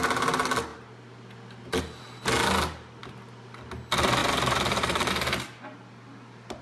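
DeWalt cordless impact driver hammering screws into a plywood crosscut sled to fasten its fence. There are three bursts of rapid rattling: a short one at the start, a brief one about two and a half seconds in, and a longer one of about a second and a half starting about four seconds in.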